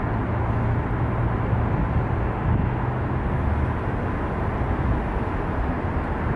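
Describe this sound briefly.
Airbus A380's four turbofan engines at takeoff power during the takeoff roll.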